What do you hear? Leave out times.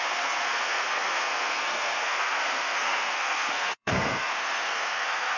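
Steady hiss of ocean surf breaking on the beach.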